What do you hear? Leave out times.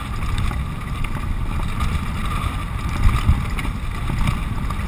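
Mountain bike riding fast down dirt singletrack: steady rushing noise from air on the microphone and tyres rolling on dirt.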